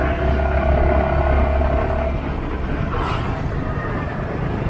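City traffic heard from a moving scooter: engines running over road and wind noise. A low rumble and a steady hum drop away a little over two seconds in.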